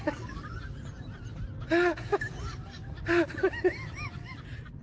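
A cat meowing in short calls that rise and fall in pitch: one about two seconds in, then a quick run of three or four about a second later.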